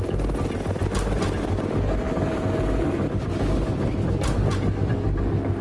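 Helicopter running close by: a steady low rumble of engine and rotor with rapid blade chop.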